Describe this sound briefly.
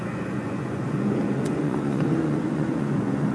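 Car driving noise heard from inside the cabin: a steady engine and tyre rumble.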